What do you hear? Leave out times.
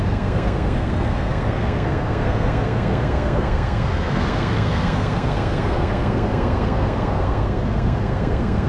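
Street traffic noise: a steady low rumble of engines and tyres, with a few louder vehicles passing close by.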